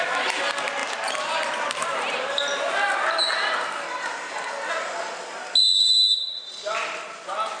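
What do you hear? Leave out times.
Indoor high school basketball game: voices of players and spectators chattering and calling out over a basketball bouncing on the hardwood floor, echoing in the gym.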